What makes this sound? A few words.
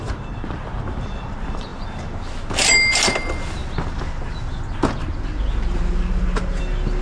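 bird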